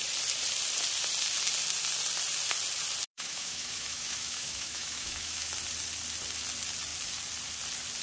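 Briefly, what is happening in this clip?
Beef burger patties and diced onion, jalapeño and garlic sizzling on a hot flat top griddle: a steady hiss with a few faint pops.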